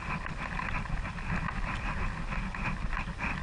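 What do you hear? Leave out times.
Steady low rumble and water noise on a fishing boat at sea, with scattered sharp clicks and knocks.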